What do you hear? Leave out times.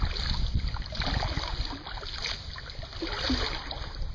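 Kayak moving over choppy water.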